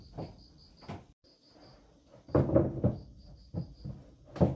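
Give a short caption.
Insect chirping in quick trains of evenly spaced high pulses.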